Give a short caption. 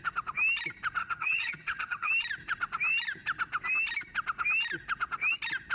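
Grey francolin calling.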